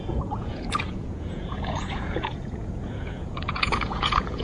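Water sloshing around a kayak, with a quick run of rapid clicks from a pink Disney Princess spincast reel being cranked near the end as a hooked snook is reeled in.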